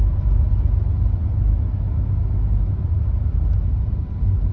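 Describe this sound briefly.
Cabin noise inside a Mercedes-Benz Tourismo coach on the move.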